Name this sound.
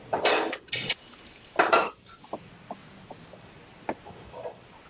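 saucepan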